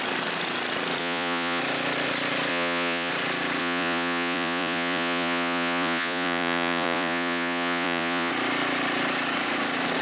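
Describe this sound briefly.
Simplicity SS822EX single-stage snowblower running steadily, its Briggs & Stratton four-stroke OHV engine holding an even pitch as the auger throws powder snow out of the chute.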